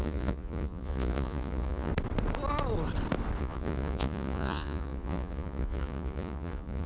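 Heavy wind buffeting the microphone while a Suzuki V-Strom adventure motorcycle rides slowly over a gravel track, a loud, steady low rumble broken by scattered sharp clicks.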